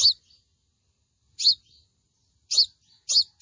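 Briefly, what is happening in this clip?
Sunbird giving short, sharp, high chip calls, one at a time or in quick runs of two to four.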